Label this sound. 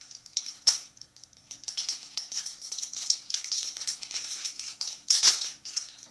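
foil wrapper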